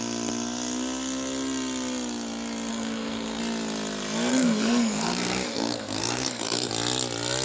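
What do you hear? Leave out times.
A radio-controlled model airplane's .80 Magnum glow engine running in flight, its pitch rising and falling again and again as the plane is thrown through aerobatics.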